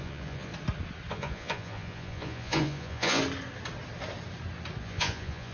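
Light metallic clicks and taps as a sheet-steel cover plate is seated on a microwave's underside and its screw is started with a screwdriver. The loudest knock comes about three seconds in.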